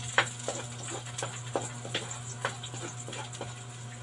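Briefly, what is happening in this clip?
Chopped garlic and onion frying in oil in a wok, a steady sizzle, with the spatula scraping and knocking against the pan in irregular sharp clicks as they are stirred.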